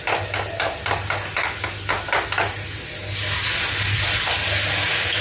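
Wooden spatula tapping and scraping chopped garlic out of a small glass bowl into a pot, a quick run of light taps, then from about three seconds in a faint steady sizzle as the garlic starts to fry in hot olive oil.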